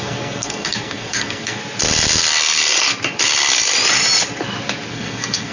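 Cordless impact wrench hammering on the brake caliper bracket bolts of a Ford Super Duty Dana 60 steering knuckle, in two bursts of about a second each, the second starting just after the first stops. Light metal clicks and knocks follow as the loosened caliper is handled.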